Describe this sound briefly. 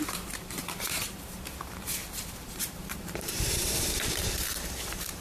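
A stack of Pokémon trading cards being flipped through by hand.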